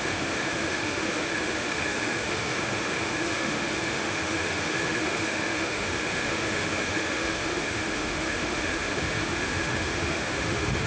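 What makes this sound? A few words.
thunder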